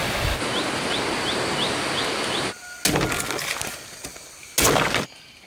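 Steady outdoor background noise with six short, faint rising chirps, which cuts out about two and a half seconds in; two sharp knocks follow, about a second and a half apart, the first the louder.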